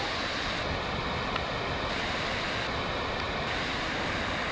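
Steady roar of the Genesee River's Upper Falls at Letchworth, a high-volume waterfall plunging into its foaming pool.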